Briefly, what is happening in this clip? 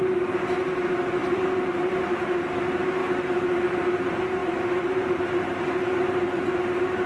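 Spinning mill machinery running: a loud, steady drone with a constant hum held under it.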